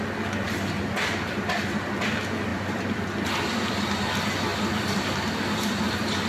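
Steady kitchen hum with an even hiss, broken by a few light clinks about one to two seconds in; the hiss grows brighter about three and a half seconds in.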